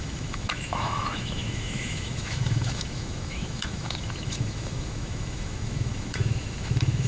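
Several sharp, separate clicks and small handling noises from gear being worked in the hands, over an uneven low rumble and a faint steady high hum.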